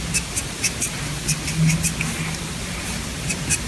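Felt-tip marker drawing short strokes on paper: faint, irregular little scratches and ticks as the tip touches down and lifts.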